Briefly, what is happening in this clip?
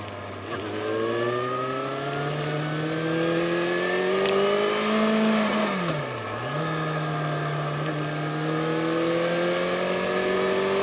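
Yamaha Fazer FZ6 S2's inline-four engine running under way in mid revs, heard from on board with wind noise on the microphone.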